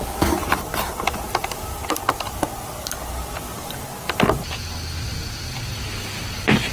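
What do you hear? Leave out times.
Irregular light clicks and knocks of someone handling the camera and moving about in a small quiet room.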